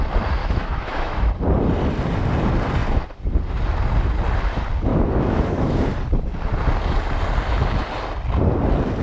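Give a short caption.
Wind rushing over an action camera's microphone during a downhill ski run, with skis running over groomed snow.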